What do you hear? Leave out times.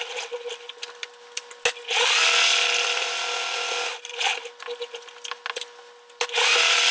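Brother XL2600i electric sewing machine running in short bursts.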